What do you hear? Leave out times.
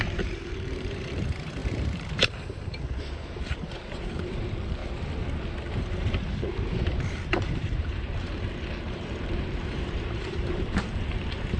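Wind rushing over the microphone of a camera on a moving bicycle, with tyre rumble on rough patched road and scattered sharp clicks and rattles.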